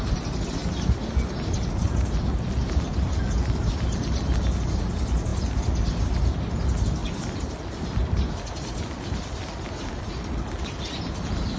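Rain pattering steadily on an umbrella, a dense run of fine ticks over a low rumble, with a few faint bird chirps.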